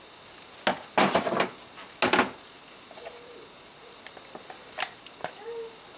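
Plastic soapmaking utensils, a spatula and pouring pitchers, knocking and clattering in two loud bursts about a half and one and a half seconds in, followed by a few lighter clicks and scrapes.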